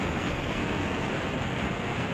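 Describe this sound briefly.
Steady rush of wind over the microphone of a Honda CB500 motorcycle cruising at road speed, with the bike's parallel-twin engine running underneath.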